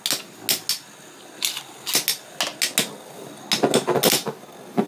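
Metal-wheeled Beyblade tops spinning and clacking against each other and the stadium wall in a battle: sharp clicks at irregular intervals, coming thicker and faster for about a second after the midpoint and again near the end.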